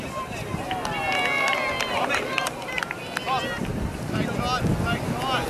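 Wind buffeting the camera microphone in low rumbling gusts, with faint distant voices calling across an open field.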